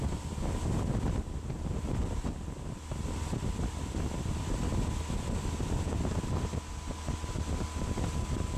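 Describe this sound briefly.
Motorboat engine running steadily under way, with wind buffeting the microphone and water rushing past the hull.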